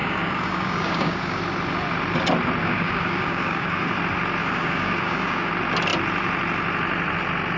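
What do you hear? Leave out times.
JCB backhoe loader's diesel engine running steadily while the backhoe digs soil and lifts it into a tractor trolley.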